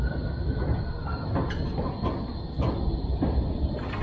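Low-floor electric tram passing close by, its wheels rumbling steadily on the street rails. A thin high tone fades out about one and a half seconds in, then the wheels give a few sharp clicks over the track.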